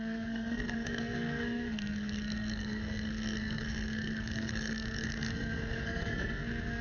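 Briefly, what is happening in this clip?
Formula Enterprises 2 race car's Mazda four-cylinder engine under power on track, heard from onboard, its note stepping up and down with throttle and gear changes and holding level for long stretches, over constant wind and road rush.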